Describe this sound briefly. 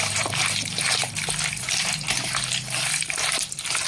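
A hand squishing and kneading chicken pieces through a thick yogurt-and-spice marinade in a steel bowl: faint, irregular wet squelches and smacks.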